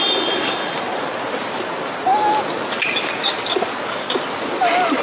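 Three short single-pitch calls, spaced about two and a half seconds apart, faint against a quiet outdoor background, with one sharp click about three seconds in.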